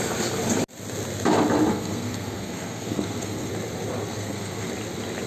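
Thin fish curry bubbling in a karahi, a faint steady simmer, with a brief gap about a second in and a short louder rustle just after.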